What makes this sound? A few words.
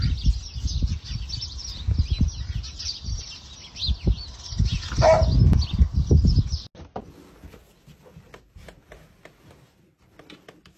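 dog and duck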